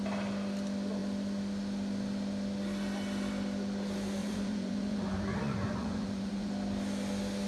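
Five-axis CNC machining centre running: a steady machine hum from the spindle and drives while the tilting trunnion table repositions, with a brief louder swell about five seconds in.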